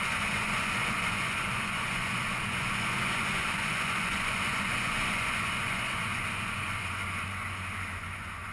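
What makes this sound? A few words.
wind noise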